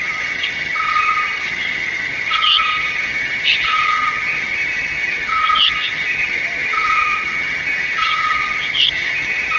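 Nature ambience: a steady high insect trill, with a short single-note call repeating about once a second and a few sharp clicks now and then.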